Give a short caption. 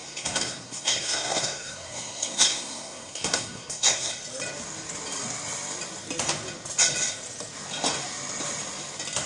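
Automatic wine-bottle labelling machine running: a steady hiss under many irregular clinks and knocks of glass bottles jostling along its steel conveyor.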